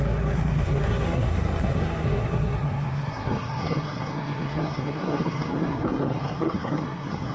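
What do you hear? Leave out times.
Engine of a Ventrac SSV stand-on sidewalk snow vehicle running steadily under load while it clears snow.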